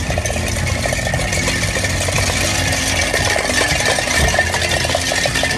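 Tin cans tied on a string behind a wedding car clattering and scraping over paving stones as the car drives off: a dense, continuous rattle.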